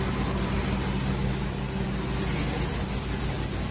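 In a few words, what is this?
fur rubbing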